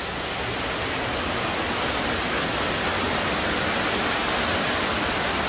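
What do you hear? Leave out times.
Waterfall.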